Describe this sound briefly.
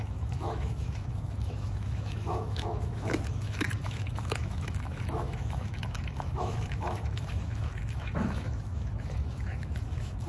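American bully dog chewing a raw whole chicken, with wet chewing and crunching in short irregular bouts.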